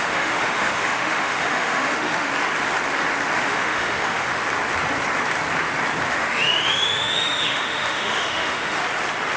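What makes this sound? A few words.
audience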